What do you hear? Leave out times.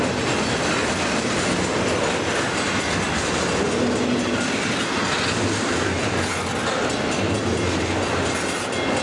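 Double-stack intermodal freight cars rolling past close by: a steady, loud rumble and rattle of steel wheels on the rails.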